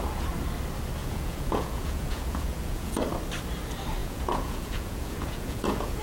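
Tennis rally on a clay court: a ball struck back and forth with rackets, five sharp pops about a second and a half apart, the loudest nearly three seconds in.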